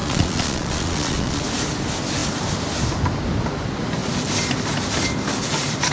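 EZ Detail brush scrubbing all-purpose cleaner into wet engine-bay parts: the soft bristles swish and scrape in quick repeated strokes.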